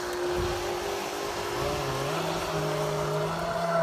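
Small remote-control boat's motor running with a steady tone as it tows a fishing net's line out across the water, over a wash of churned water.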